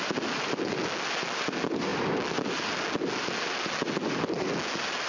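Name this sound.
fireworks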